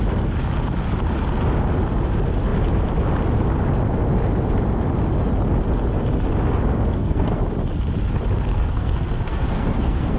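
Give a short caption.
Motorcycle riding steadily along a dirt and gravel track: the engine runs at an even pace under a constant rush of wind on the microphone.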